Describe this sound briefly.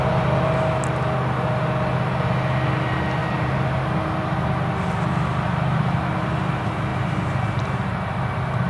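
Krone Big X 770 forage harvester running steadily while chopping maize, mixed with the tractor hauling the silage trailer alongside: a steady, even low drone of machinery.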